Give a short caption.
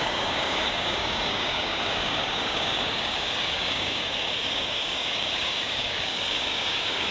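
Steam locomotive's safety valves blowing off: a loud, steady hiss of escaping steam that does not let up.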